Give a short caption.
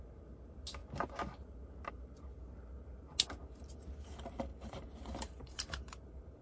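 Small clicks and rustles as hands handle thin wires, small plastic LED bulb holders and connectors.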